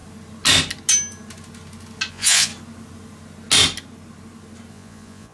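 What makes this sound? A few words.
airsoft revolver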